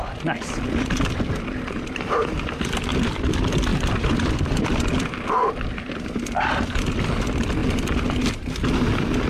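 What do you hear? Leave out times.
Mountain bike rolling fast down a loose dirt trail: a continuous rumble of tyres on dirt and gravel, full of small clicks and knocks from the bike rattling over the ground. The rider breathes hard and grunts briefly a few times.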